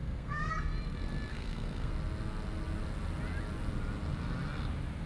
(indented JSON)
{
  "title": "Chongsheng St., Yilan City, Yilan County - in the Park",
  "date": "2016-11-18 16:33:00",
  "description": "in the Park, Traffic sound, Children's play area, Construction sound",
  "latitude": "24.75",
  "longitude": "121.75",
  "altitude": "13",
  "timezone": "Asia/Taipei"
}